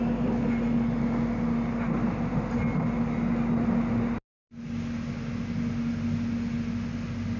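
Interior running noise of an electric airport train: a steady rumble with a constant low hum. The sound drops out completely for a moment about halfway through.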